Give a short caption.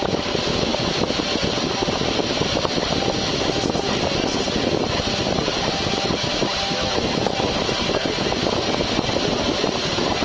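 CNC router spindle running steadily at high speed while a 0.38 mm (0.015 in) three-flute tapered stub end mill mills traces into a copper-clad circuit board at 46 inches per minute. It is a continuous loud whir with faint steady tones.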